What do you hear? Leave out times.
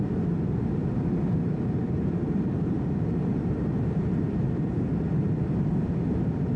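Steady cabin noise inside an MD-88 airliner on approach: an even, low rumble of airflow and its rear-mounted Pratt & Whitney JT8D engines, with a faint thin whine above it.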